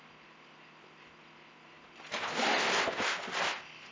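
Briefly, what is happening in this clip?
Large cardboard boxes pushed and slid across a floor.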